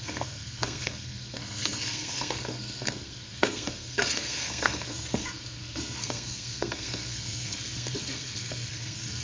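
Mixed vegetables sizzling in oil in a metal pot over a high flame while a spoon stirs and scrapes through them, with scattered knocks of the spoon against the pot, the sharpest about three and a half seconds in.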